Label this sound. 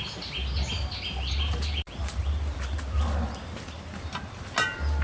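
pot lid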